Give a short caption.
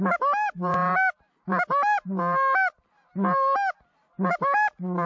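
Hand-blown goose call calling to passing geese.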